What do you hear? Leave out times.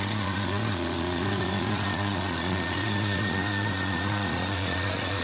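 Small petrol engine of a CY80 foldable mini tiller running steadily at high speed while its eight rotary blades till untilled soil.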